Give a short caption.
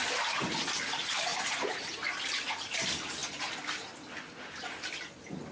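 Water splashing and sloshing in steel basins as a young monkey swims and paddles in a large basin of water and a baby monkey is washed by hand in a smaller one.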